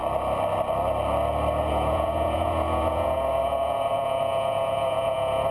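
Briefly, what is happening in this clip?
Off-road vehicle engine running as it drives over a sandy dirt trail.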